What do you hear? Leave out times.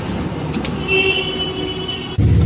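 Street traffic background.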